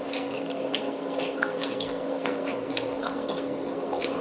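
Wet chewing and slurping of chewy instant noodles (Samyang carbonara fire noodles): a run of small, irregular mouth smacks and clicks.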